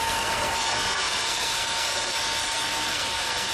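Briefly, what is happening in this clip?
Reading & Northern 425's 4-6-2 Pacific steam locomotive hissing steam.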